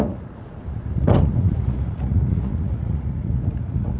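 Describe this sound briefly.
Wind rumbling on the microphone.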